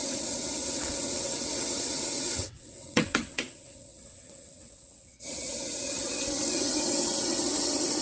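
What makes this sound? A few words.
snake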